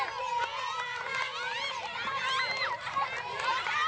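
A crowd of children shouting and calling out at once, many high voices overlapping with no break.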